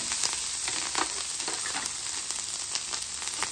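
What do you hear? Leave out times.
Cold cooked rice sizzling in hot oil on a flat-top griddle, a steady hiss. Scattered sharp clinks and scrapes come from a metal spatula pushing the rice off an aluminium sheet pan and across the griddle.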